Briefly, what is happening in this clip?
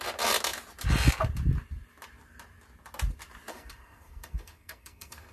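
Handling noise from a 1970s AM/FM stereo record player being moved about by hand.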